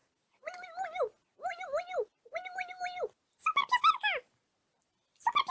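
A high-pitched voice making a series of short wordless calls, about five in a row with short gaps, each holding its pitch and then dropping at the end.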